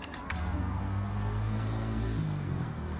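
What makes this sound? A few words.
truck step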